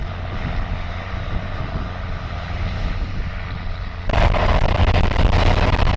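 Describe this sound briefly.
Large tractor diesel engine running steadily under load.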